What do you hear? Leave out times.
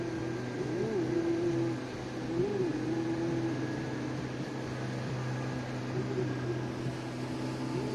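Motorboat engine running steadily under way, with water rushing along the hull and wind on the microphone.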